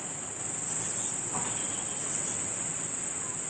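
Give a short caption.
Steady, high-pitched drone of insects, crickets or similar, unbroken and unchanging in level.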